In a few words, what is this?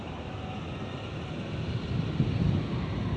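siren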